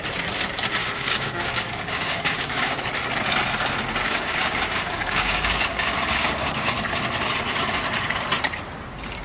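Steady street noise of traffic running, with a constant rattling crackle from a child's bicycle and its training wheels rolling over a concrete sidewalk.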